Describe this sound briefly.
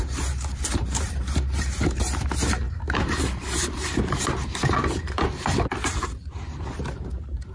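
Sticky lint roller rolled and rubbed over the inside of a leather handbag, a noisy rubbing in irregular strokes with small clicks as the bag is handled.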